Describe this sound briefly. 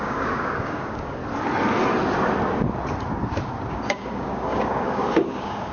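A car bonnet's safety catch is released with a click under the front edge.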